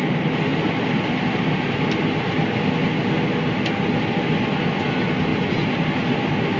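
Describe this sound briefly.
Combine harvester running steadily under load while harvesting, heard from inside the cab: a constant drone of engine and threshing machinery with a steady hum.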